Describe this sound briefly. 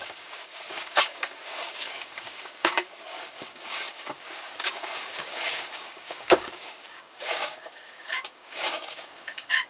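Sticks and split kindling being handled and laid for a campfire: irregular sharp wooden knocks and clatters against rock.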